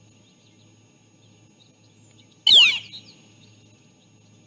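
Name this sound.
northern flicker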